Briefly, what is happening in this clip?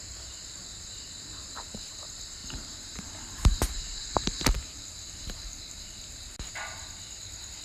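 Steady high-pitched hiss of background recording noise.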